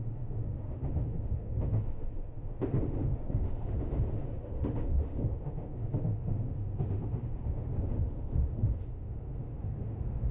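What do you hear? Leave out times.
Running noise of a JR West 521 series electric train heard inside the car: a steady rumble of wheels on rail.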